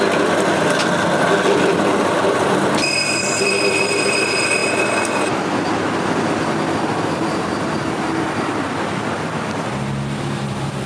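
Bench drill press running, its bit drilling through a steel knife blank cut from a motorcycle sprocket, with a high-pitched squeal from the bit for about two seconds near the middle.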